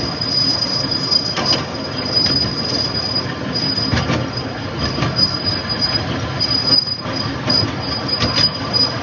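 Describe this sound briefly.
Ride-on miniature train running along its narrow-gauge track.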